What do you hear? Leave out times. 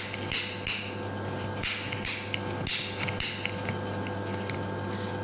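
Campagnolo left-hand shifter's indexing ratchet clicking as its lever mechanism is worked by hand.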